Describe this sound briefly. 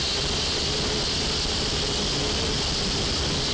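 Small, inexpensive quadcopter's electric motors and propellers whining loud and steady, heard up close from its own onboard camera.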